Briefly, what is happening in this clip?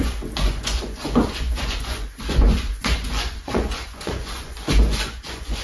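Dance steps on a wooden floor.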